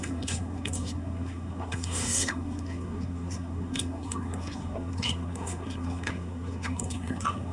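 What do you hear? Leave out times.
Close-miked eating sounds of chicken and rice taken by hand.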